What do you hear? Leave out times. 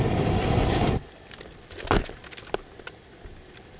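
Propane burner of a large hot-air balloon firing in repeated blasts.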